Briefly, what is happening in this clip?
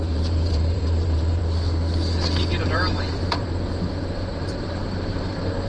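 Road and engine noise of a car while driving, heard from inside the cabin.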